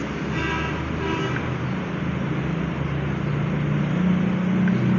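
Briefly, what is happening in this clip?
Background road traffic.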